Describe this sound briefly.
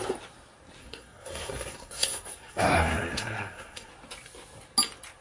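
Metal spoons and chopsticks clinking and tapping against bowls and dishes during a meal: scattered light clicks at irregular intervals.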